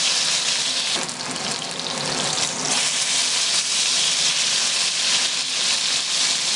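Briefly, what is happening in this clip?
Venison roast searing in a shallow layer of hot olive oil in a ceramic-coated cast iron Dutch oven: a steady, loud sizzle as the outside browns into a crust.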